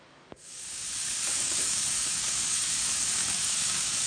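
Raw ground-beef burger patties sizzling on the hot grates of a gas grill: a steady, loud hiss that begins abruptly after a click about half a second in.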